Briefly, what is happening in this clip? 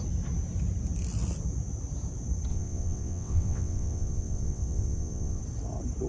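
Steady high-pitched drone of insects.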